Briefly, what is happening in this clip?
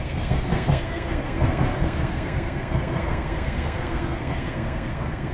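Inside the carriage of a Class 317 electric multiple unit in motion.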